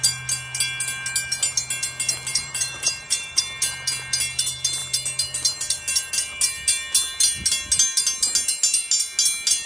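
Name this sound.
crossing bell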